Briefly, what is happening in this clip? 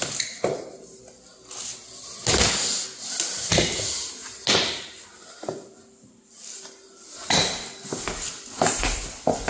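Phone handling noise: irregular knocks, taps and rustles close to the microphone.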